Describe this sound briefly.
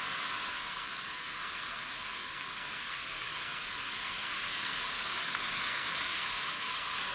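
Surf from a rough sea washing onto a beach: a steady, hissy wash that swells louder now and then, with hardly any low rumble.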